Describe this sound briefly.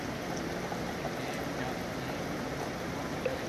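Steady rain falling.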